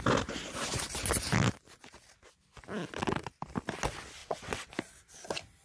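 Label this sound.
wooden boards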